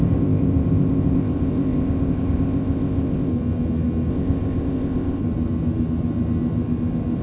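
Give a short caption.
Cabin noise of a Boeing 737-800 climbing after takeoff, heard from a window seat beside its CFM56-7B turbofan engine: a steady drone with a strong low hum and faint steady whining tones above it.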